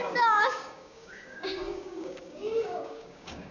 Szreniawa, National Museum of Farming, horse stall - feeding a horse
feeding a horse at its stall. a few snaps of its jaw and chewing are audible. kids excited about the presence of the animal as well as its behavior. as i was holding the recorder right in front of the horse muzzle they though i was interviewing the animal.